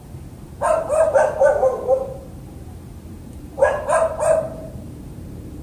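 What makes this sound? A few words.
dog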